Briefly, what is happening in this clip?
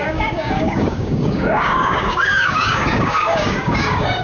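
Young footballers' high-pitched voices shouting and calling to each other during play.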